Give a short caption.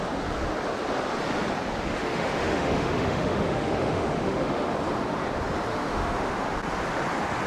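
Ocean surf washing steadily onto the beach, with wind buffeting the microphone in low gusts.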